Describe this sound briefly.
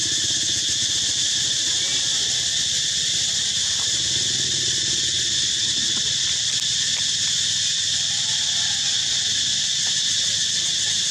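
Steady, shrill insect chorus sounding at several high pitches at once.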